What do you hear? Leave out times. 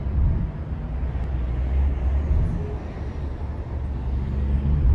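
City street traffic: a steady low rumble of passing vehicles that swells and eases as they go by.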